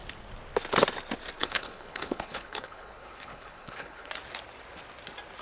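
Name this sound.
knocks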